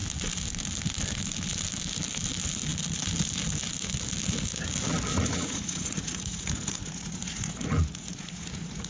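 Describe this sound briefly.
Small, newly lit wood fire crackling, with many quick snaps over a steady hiss as it takes hold.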